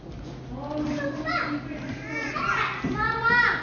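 Children's voices calling and chattering in an indoor play area, building over a couple of seconds, over a steady low hum.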